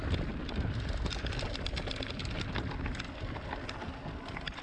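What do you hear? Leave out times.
Mountain bike rolling fast down a loose, rocky gravel track: tyres crunching over stones and the bike rattling over the bumps, with wind rumbling on the microphone.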